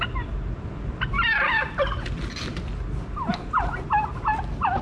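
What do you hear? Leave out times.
Turkeys gobbling and calling in several bursts.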